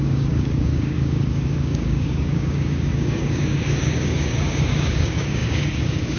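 A steady, low engine drone.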